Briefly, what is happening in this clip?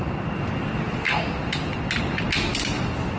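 Hand ratchet wrench clicking as a socket turns bolts on an engine's cylinder head.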